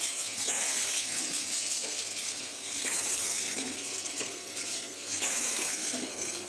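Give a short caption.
Vial filling and capping machine running.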